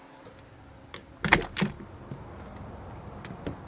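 An RV's entry door being unlatched and opened: a light click, then two sharp knocks of the latch and door about one and a half seconds in.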